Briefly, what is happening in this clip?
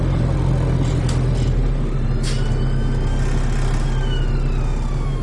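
New Routemaster diesel-electric hybrid double-decker bus under way, heard from on board: a steady low engine drone.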